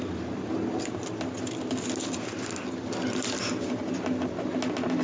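Copper tape being laid and pressed onto a paper card with the fingers: soft rustling, crinkling and small scratches of fingertips on tape and paper, with a few brief louder rustles.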